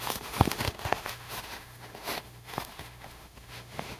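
Plastic candy-bag pouch laminated with iron-on vinyl crinkling and crackling irregularly as it is worked by hand and turned right side out.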